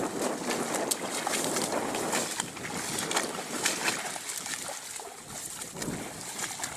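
Footsteps in rubber boots sloshing and splashing through shallow water and mud, over a steady hiss of rain.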